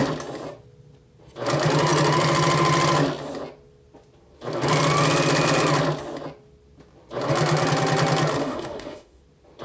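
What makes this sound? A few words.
sewing machine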